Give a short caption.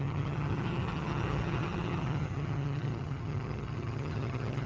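Belarus tractor's diesel engine working under load as its front blade pushes soil up a bank, its level and pitch swelling and easing with the load several times.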